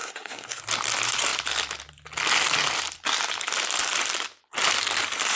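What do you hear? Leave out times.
Plastic packaging crinkling and rustling as it is handled, in four stretches broken by short pauses.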